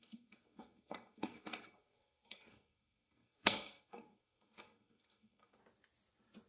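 A plastic mower discharge chute and its steel torsion spring being worked into place by hand: a run of scrapes and light clicks, with one sharp click a little under three and a half seconds in.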